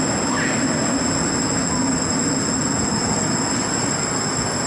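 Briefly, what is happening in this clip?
Steady high-pitched insect chorus, two constant shrill tones holding without a break, over a soft outdoor background hiss.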